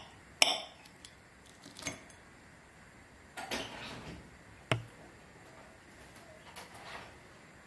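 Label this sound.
cutlery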